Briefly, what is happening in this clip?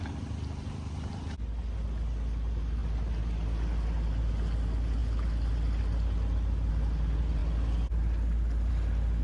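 A small motorboat's engine running, with water noise and wind on the microphone.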